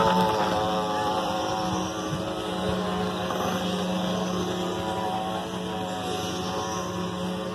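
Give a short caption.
Wooden axles of passing ox carts singing, wood turning against wood: a steady droning moan of several overlapping tones that waver slightly.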